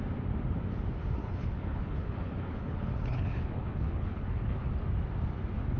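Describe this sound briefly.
Steady low rushing outdoor noise, heaviest in the bass.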